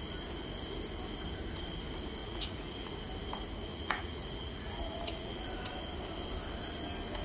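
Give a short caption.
Steady chorus of insects, a high, finely pulsing trill that never lets up, with a few faint short ticks scattered through it.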